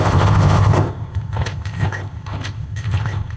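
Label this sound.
sewing machine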